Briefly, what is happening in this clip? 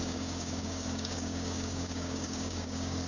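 SARDAR multicrop thresher, driven by a tractor, running at steady speed: a constant low hum with a continuous rushing hiss as dry crop stalks are fed in and threshed.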